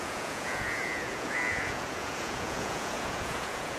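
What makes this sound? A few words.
waves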